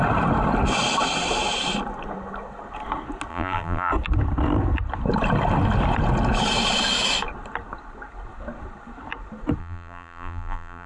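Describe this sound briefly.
Scuba diver breathing through a regulator underwater: three slow breaths, each a rush of exhaled bubbles with a brief hiss, separated by quieter gaps.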